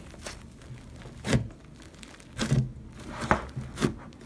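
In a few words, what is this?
slime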